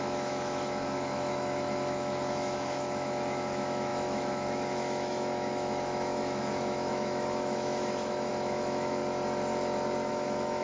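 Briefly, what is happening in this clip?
Air compressor running steadily while a pneumatic drywall texture hopper gun sprays, a constant hum with a hiss of air on top.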